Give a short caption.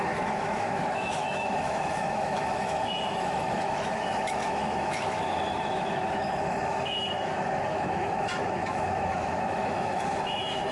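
Steady din of street traffic, with a few sharp clicks of a metal spatula on a flat griddle and short high tones now and then.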